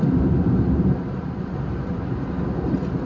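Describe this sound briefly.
Steady cabin noise of an Airbus A380 in cruise, heard from a window seat.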